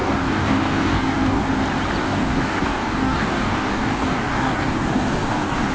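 River water rushing steadily through a shallow, rocky riffle: an even rush with no breaks, with a faint steady low hum underneath.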